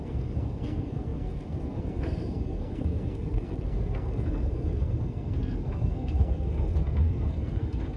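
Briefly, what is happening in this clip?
Borkum Kleinbahn narrow-gauge passenger train running, heard from the open platform of a carriage.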